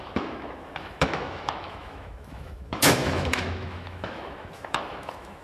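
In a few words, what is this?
rifle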